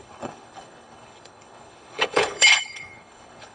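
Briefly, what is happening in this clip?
A few light knocks.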